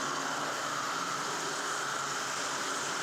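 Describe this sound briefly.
A motor-driven machine running loud and steady, with a hiss and a steady high whine.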